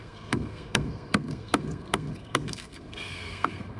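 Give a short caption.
Mallet blows on the copper-capped handle of a woodcarving gouge as it cuts into a wooden post.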